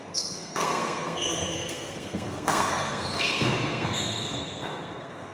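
Badminton rally on a wooden court: a few sharp racket strikes on the shuttlecock, the loudest about two and a half seconds in, between short high squeaks of shoes on the floor, one longer squeak near the middle, all echoing in a large hall.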